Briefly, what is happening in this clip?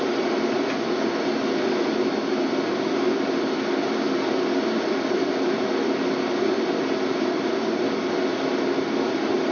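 Steady, unchanging whirring hum inside the cab of a Toyama Chiho Railway Centram (9000 series) low-floor tram standing at an intersection: the running noise of its onboard equipment and ventilation.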